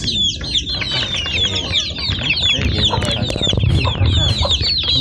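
A flock of young chicks peeping continuously, many high, thin cheeps overlapping. About three seconds in there is a brief, rapid low flutter.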